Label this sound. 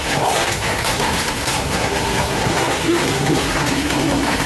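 dove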